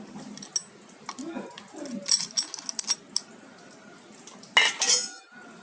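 Small metal parts clinking and rattling as an aluminium motorcycle water pump housing is handled, in scattered sharp clicks. A louder metallic clatter about five seconds in rings on faintly afterwards.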